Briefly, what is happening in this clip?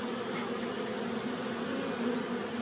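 Honey bees of an opened nucleus colony buzzing in a steady, even hum.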